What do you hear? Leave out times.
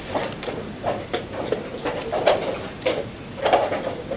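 Many short, sharp clicks and knocks at irregular intervals: wooden chess pieces being set down and chess clock buttons being pressed on the boards around a tournament hall as play begins.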